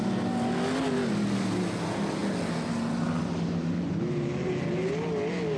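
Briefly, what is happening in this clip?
Vintage winged sprint car engines running laps of a dirt oval.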